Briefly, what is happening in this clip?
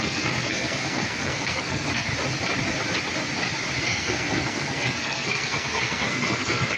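Paper boat-tray forming machine running at production speed, about 130 sheets a minute: a loud, steady, dense machine noise from its feeder, belts and rollers.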